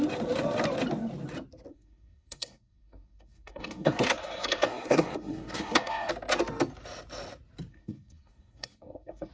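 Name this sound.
sewing machine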